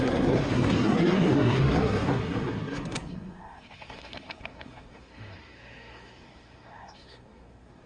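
A loud rushing noise that fades away over about three seconds, then quiet woodland ambience with birds chirping and a few light clicks.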